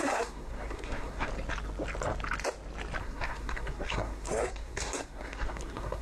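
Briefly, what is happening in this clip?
A person slurping soft rice noodles off chopsticks.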